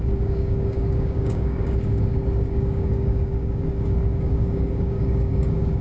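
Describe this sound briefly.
Passenger train running at a steady speed, heard from on board: a constant low rumble of the running gear with a steady hum held at one pitch.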